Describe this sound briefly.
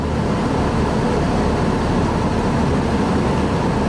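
Cessna 172S's 180 hp engine and propeller heard from the cockpit.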